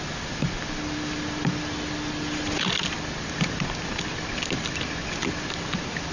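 Blue jays pecking at seed on a wooden bird table: irregular sharp taps of their bills on the boards, a few in quick pairs.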